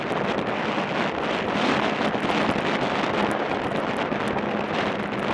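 Snowmobile running steadily at trail speed, a steady engine hum under heavy wind noise rushing over the microphone.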